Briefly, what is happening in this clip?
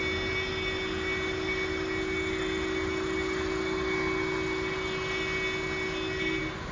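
Outdoor road ambience.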